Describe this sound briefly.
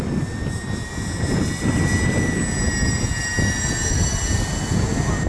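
Twin-engine Cessna 310-type aircraft flying past overhead, its engines a steady drone with a thin high whine that drifts slightly in pitch. A heavy low rumble of wind on the microphone runs under it.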